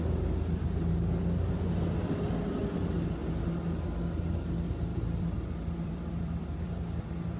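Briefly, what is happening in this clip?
Street traffic: a steady low engine hum.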